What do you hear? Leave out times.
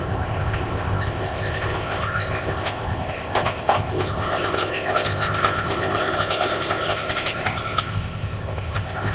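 Small Komatsu crawler bulldozer's diesel engine running steadily under load as it pushes soil.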